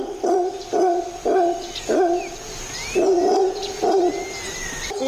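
A howler monkey troop giving its territorial howling call: a steady run of deep, pulsing calls, about two a second with a short break midway. Thin bird whistles sound faintly above it.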